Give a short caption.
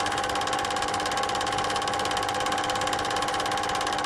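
Steady mechanical hum with a few constant tones over an even hiss, unchanging throughout.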